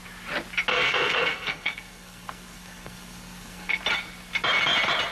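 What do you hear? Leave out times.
Metal tool clanking and scraping on metal water pipes in three short bouts, over a steady low hum.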